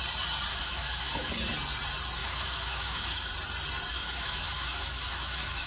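Chicken, onions and curry powder frying under a glass lid, a steady soft sizzling hiss muffled by the cover, with one light tap about one and a half seconds in.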